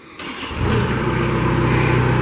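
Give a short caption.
Kubota diesel engine of a Moffett M5500 truck-mounted forklift starting up.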